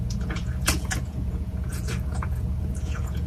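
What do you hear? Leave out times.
A person biting into and chewing a cheeseburger, with many short wet mouth clicks and smacks, over a steady low hum.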